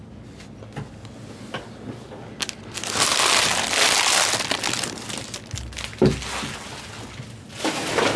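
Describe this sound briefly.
Trading-card pack wrappers being torn open and crumpled by hand.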